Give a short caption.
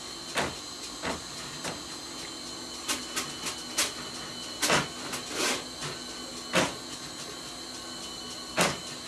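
Electric flexible-shaft drain rodder running with a steady motor whine.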